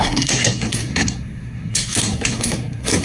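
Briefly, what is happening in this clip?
Quick clicks and light knocks of hard accessories being handled and fitted onto an airsoft rifle.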